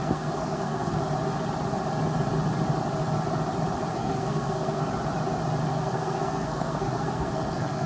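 Steady hum of a running engine, with several fixed tones that hold the same pitch and no change in speed.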